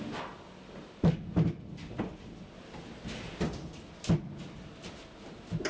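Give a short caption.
Knocks and thuds of a large OSB board being handled and set into place against a wooden support frame inside a steel shipping container: about nine irregular knocks.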